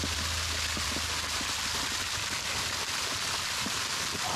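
Water gushing under its own pressure from a deep borewell, spraying out of a holed cap atop a tall pipe and falling onto the ground in a steady splashing rush like heavy rain.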